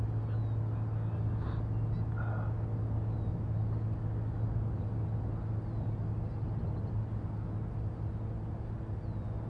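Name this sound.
model jet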